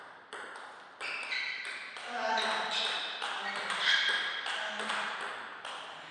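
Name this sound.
table tennis ball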